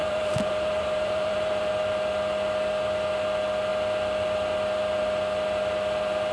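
Steady machine hum: an even drone with one constant whine over it, unchanged throughout.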